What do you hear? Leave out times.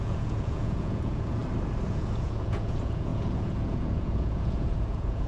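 Fishing boat's engine running steadily, a constant low drone, with a few faint clicks.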